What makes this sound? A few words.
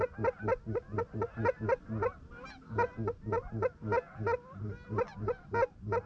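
goose call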